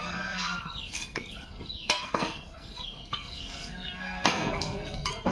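Domestic fowl clucking and calling repeatedly, with a few sharp knocks of broken concrete slab pieces being pried up with a metal tool.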